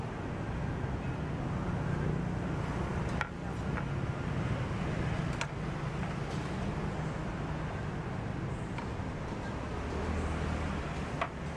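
Steady roadside traffic rumble from passing vehicles, with a few sharp knocks scattered through it.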